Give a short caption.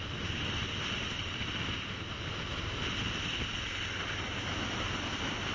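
Cruiser motorcycle engine running steadily at highway cruising speed, mixed with the steady rush of wind over the camera microphone.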